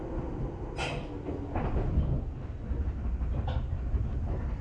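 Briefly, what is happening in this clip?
Electric train heard from inside the driver's cab: motor whine and wheels running on the rails, with occasional sharp clacks.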